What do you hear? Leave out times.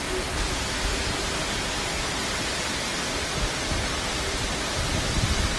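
Steady rush of Harajiri Falls, a broad 20 m waterfall running with low water.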